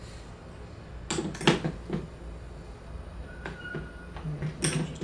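Sharp metallic clicks and clinks of an open-end wrench on a brass carburetor fuel-filter fitting as it is worked loose by hand, in two short clusters: about one and a half seconds in, and again near the end.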